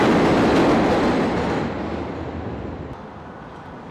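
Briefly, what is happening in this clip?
An elevated 7 subway train passing on the steel el structure, heard from the street directly beneath.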